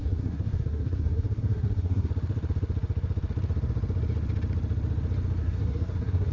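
Quad ATV engines running at low speed, heard on board a red Honda quad with other quads close alongside: a steady, even engine throb.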